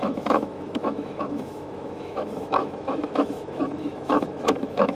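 Sewer inspection camera's push cable being fed into the pipe: irregular clicks and knocks over a steady hum.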